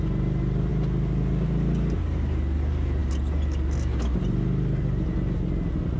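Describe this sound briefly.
Turbocharged Polaris RZR side-by-side engine running and revving up and down as it crawls up a rough, rocky trail.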